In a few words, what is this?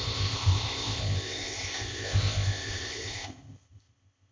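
power tool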